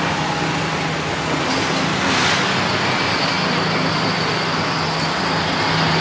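Street traffic noise: a steady rush of road noise over a low engine hum, swelling about two seconds in as a vehicle passes.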